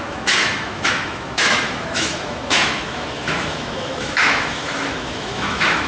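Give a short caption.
Footsteps climbing steel scaffold stairs with perforated metal treads.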